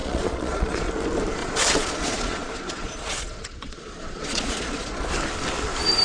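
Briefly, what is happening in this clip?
Riding noise from an electric bike going off road.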